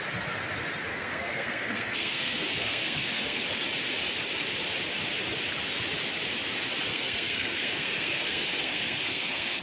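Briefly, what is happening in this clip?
Steady rushing of a rain-swollen stream running as white water over rocks.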